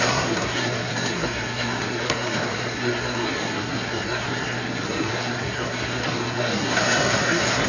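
Metal lathe running steadily while single-point threading a steel part, with a mechanical whir and hum from the machine. A brief higher rasp from the tool cutting comes at the very start and again about seven seconds in, with a few sharp clicks.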